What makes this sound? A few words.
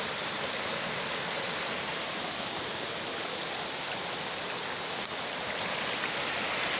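stream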